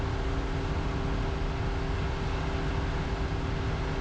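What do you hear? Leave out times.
Mercury outboard motor running steadily at speed, with the rush of wind and water over a moving skiff.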